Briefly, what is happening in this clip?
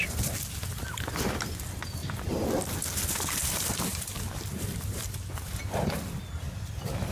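Calves and a herding dog moving about on dirt, with scattered hoof steps and scuffling.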